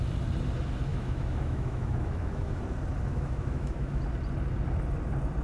Sahurs, France - La Bouille - Sahurs ferry
We are crossing the Seine river, using the Ferry from Sahurs and going to La Bouille.
19 September 2016